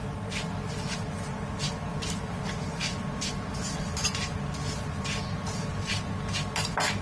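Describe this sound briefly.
Utensil clicking and knocking against a stone mortar as shredded papaya is tossed and mixed into sambal.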